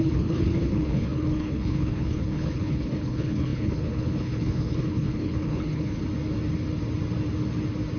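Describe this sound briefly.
Boeing 777-200ER jet engines droning steadily at low thrust, heard inside the cabin from a seat by the wing, with a steady hum over the rush of air.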